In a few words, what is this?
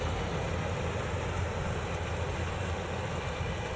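combine harvester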